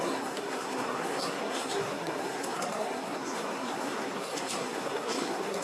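Caged canaries giving a few short, high chirps and cheeps over a steady background hiss, the loudest about one and a half seconds in and again about three-quarters of the way through.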